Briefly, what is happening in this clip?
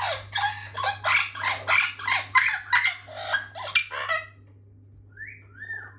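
A parrot calling in two loud bouts of rapid, repeated squawks.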